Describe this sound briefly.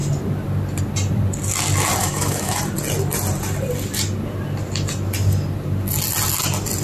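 Masking tape being peeled slowly off a painted canvas board: faint, irregular ripping rustles in a few separate pulls, over a steady low hum.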